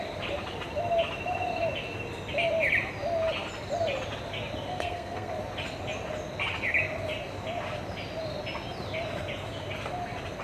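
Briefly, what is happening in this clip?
Birds calling.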